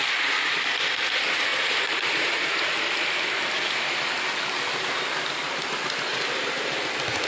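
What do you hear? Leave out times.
HO-scale model trains running on the track.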